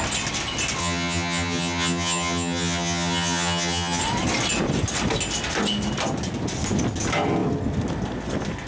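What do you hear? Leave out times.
Working noise on a small fishing boat's deck at sea: engine running under wind and water.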